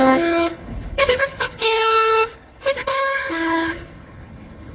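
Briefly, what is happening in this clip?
Truck air horns sounding repeatedly as trucks drive out.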